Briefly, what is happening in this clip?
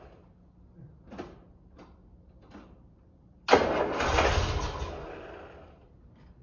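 Land Rover Series 3 2.25-litre petrol engine being started.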